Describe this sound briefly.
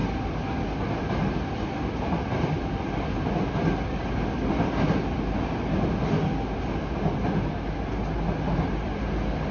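Steady running noise inside a Yokohama Blue Line 3000S subway car: wheels rumbling on the rails, with a faint steady whine from its Mitsubishi IGBT-VVVF traction drive and a few brief clicks.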